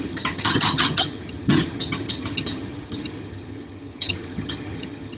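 Clicking at a computer: quick runs of several sharp clicks with short gaps between them, and one duller knock about one and a half seconds in.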